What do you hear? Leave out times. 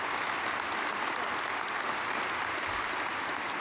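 Large audience applauding, a dense steady patter of many hands clapping.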